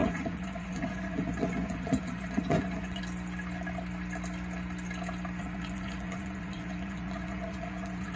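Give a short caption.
Steady hum and trickle of a small water pump in the frog's tank.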